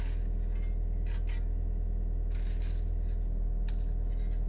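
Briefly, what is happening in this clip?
Mini excavator's diesel engine running steadily under load, with repeated short bursts of scraping and clatter as it works.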